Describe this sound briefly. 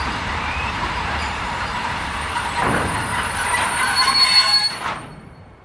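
Freight train of bogie hopper wagons rolling past with a steady rumble of wheels on rail.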